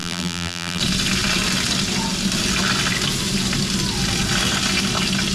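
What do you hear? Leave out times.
Crackling sizzle from the open smoker as whole smoked chickens are lifted out, fat and juices sizzling on the hot surfaces.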